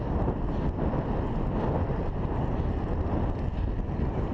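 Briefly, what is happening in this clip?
Wind buffeting the microphone of a chest-mounted GoPro Hero 3 on a moving bicycle: a steady, heavy low rush.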